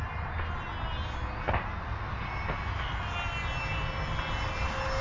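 Freewing Lippisch P.15's 64mm electric ducted fan whining steadily and faintly as the small jet flies at a distance, over a steady low rumble, with one short click about one and a half seconds in.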